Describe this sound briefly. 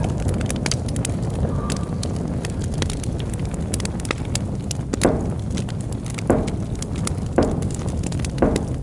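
Fire crackling in a fireplace: a steady low rumble with sharp pops scattered throughout.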